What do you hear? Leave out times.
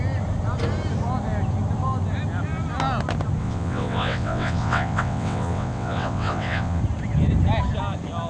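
Outdoor soccer-game sound: distant players' shouts and calls come and go over a steady low background rumble.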